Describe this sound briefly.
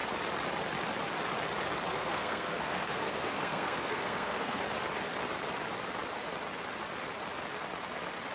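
Heavy rain falling steadily: a dense, even hiss of drops on wet grass and ground.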